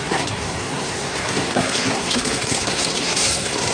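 Gram-flour-battered bell pepper fritters (pakoras) deep-frying in hot oil: a steady sizzle with many small crackling pops.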